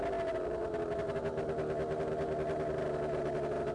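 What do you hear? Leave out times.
Arctic Cat ZR 600 snowmobile's two-stroke twin running loud just after a cold start.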